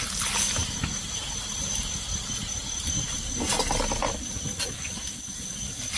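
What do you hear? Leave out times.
A steady, high insect chirring with a fine pulse runs under a low background hiss, and scattered light clicks and knocks come through over it.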